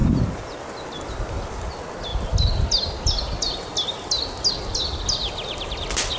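A songbird singing a run of about a dozen short, high, falling notes, ending in a quicker run of them. Soft low rumbles come near the start, and one sharp click sounds near the end.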